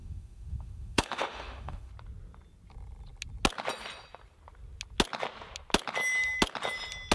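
Glock 34 9mm pistol firing about seven single shots at an uneven pace, spaced between roughly half a second and two and a half seconds apart.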